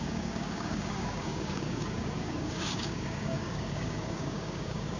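Steady outdoor background noise with the low hum of a motor vehicle engine or road traffic, and a short hiss about three seconds in.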